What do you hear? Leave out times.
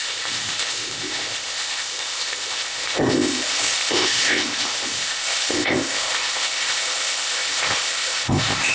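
Shredded fish, chilli and garlic sizzling in an aluminium wok while a metal slotted spatula stirs and scrapes the pan.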